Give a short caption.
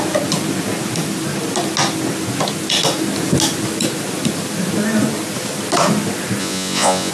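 Light, irregular clicks and taps of a plastic hook tool against a plastic bracelet loom as rubber loom bands are picked up and hooked over its pegs.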